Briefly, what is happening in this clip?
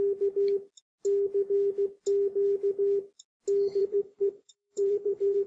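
Yaesu FT-991A transceiver's CW sidetone: a single steady tone keyed on and off in Morse code, sending the CQ call 'CQ CQ de KI5JUF KI5JUF PSE K' from a DM780 macro.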